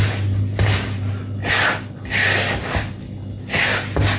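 Hands rubbing damp semolina mixed with chopped herbs in a wooden bowl: gritty swishing strokes, roughly one a second.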